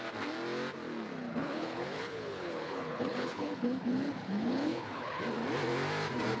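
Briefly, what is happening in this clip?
Corvette drift car's engine revving up and down again and again as it drifts. Its rear tyres spin and squeal against the pavement the whole time.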